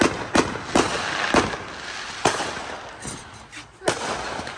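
Aerial fireworks bursting overhead: a string of about seven sharp bangs at uneven intervals, with a crackling haze between them.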